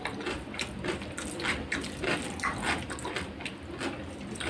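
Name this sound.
hand mixing food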